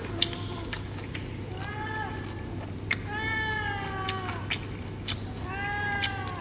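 A cat meowing three times, each call rising then falling in pitch, the middle one the longest, over scattered faint clicks.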